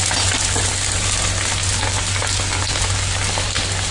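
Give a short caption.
An egg frying in a little oil on a black iron tawa.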